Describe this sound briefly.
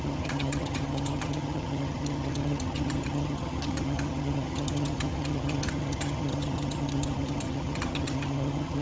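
Computer keyboard keys and mouse buttons clicking now and then as keyboard shortcuts are tapped, scattered single clicks over a steady low hum.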